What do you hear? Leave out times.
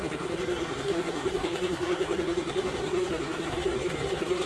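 Commercial multi-needle embroidery machines running and stitching.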